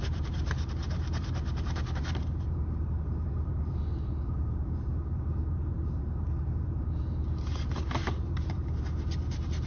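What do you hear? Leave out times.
A coin scratching the coating off a scratch-off lottery ticket in quick rasping strokes, in two spells.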